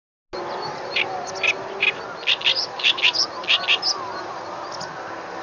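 Great reed warbler singing: a run of short, loud chattering notes from about one to four seconds in, then a pause.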